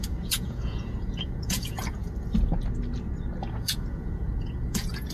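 A person drinking water from a plastic bottle: a few sharp crackles of the thin plastic and mouth and swallowing sounds, over a low steady hum.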